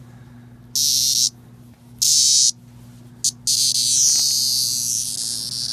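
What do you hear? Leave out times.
17-year periodical cicada (Magicicada septendecim) giving its distress buzz when touched: a loud, high, raspy buzz that starts and stops abruptly in about a dozen bursts.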